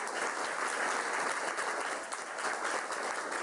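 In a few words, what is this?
applause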